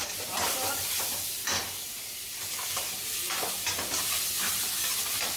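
Meat frying and sizzling in a hot wok on a gas burner while a steel ladle stirs it, scraping and knocking against the pan several times.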